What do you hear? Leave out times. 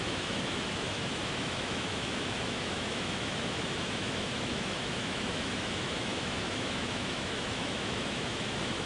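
Tiered waterfall cascading over rock ledges into shallow pools: a steady, even rush of falling water.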